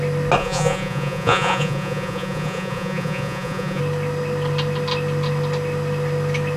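A metal spoon clicks sharply twice about a second apart while melted chocolate is being spooned into a clear plastic egg mould, followed by a few faint light ticks, over a steady low hum.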